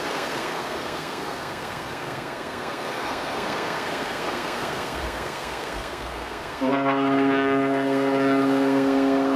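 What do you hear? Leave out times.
Wind and sea noise on a ferry's open deck, swelling and fading.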